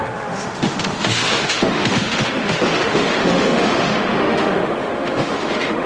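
Fireworks going off: a continuous run of bangs and crackling.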